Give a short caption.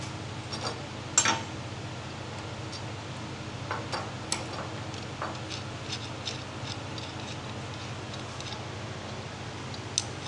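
Small steel hardware (bolts, nuts and washers) clinking and clicking against a steel workbench as a bracket plate is taken apart by hand: scattered light metal clicks.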